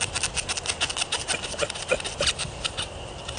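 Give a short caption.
Rubber strut bump stop being cut through by hand with a small blade, shortened to suit lowering springs.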